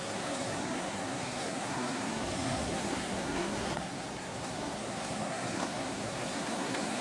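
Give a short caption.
River rapids rushing over rocks: a steady, loud wash of water noise, with a few light clicks now and then.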